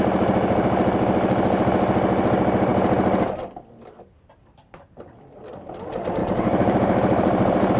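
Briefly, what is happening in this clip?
Electric household sewing machine stitching a seam.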